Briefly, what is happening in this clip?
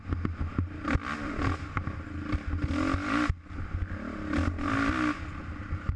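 Off-road racing engine at full race pace, revving up and down repeatedly as the rider works the throttle on a rough trail, with frequent knocks and rattles from the machine bouncing over the ground.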